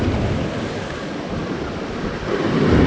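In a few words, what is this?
ocean waves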